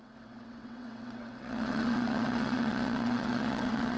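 Johnson 90 hp V4 two-stroke outboard motor running steadily under way, with a steady hum over a rushing hiss. It grows louder over the first two seconds, then holds.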